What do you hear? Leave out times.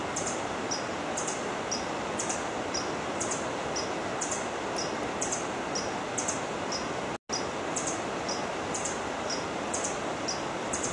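Forest ambience.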